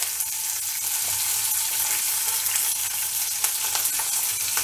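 Green chillies and onion chunks frying in a little oil in a nonstick kadai: a steady sizzle.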